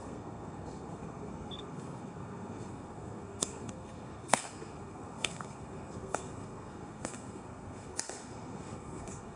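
Ceremonial guard soldier's metal-tapped dress shoes clicking sharply on the stone plaza as he marches, about seven heel strikes a little under a second apart, starting about a third of the way in, over a steady outdoor background noise.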